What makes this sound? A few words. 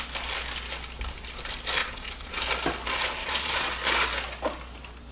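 packaging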